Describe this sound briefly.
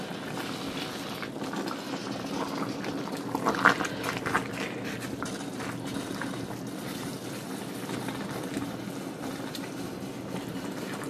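Broth of meat and dried fish boiling in a pot beneath a heap of pounded cassava leaves, a steady bubbling.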